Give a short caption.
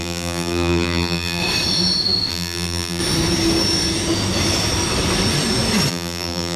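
Norfolk Southern intermodal freight train rolling past, its cars rumbling steadily while the wheels squeal in several high, shifting tones.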